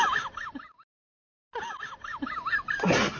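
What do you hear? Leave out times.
Bursts of laughter.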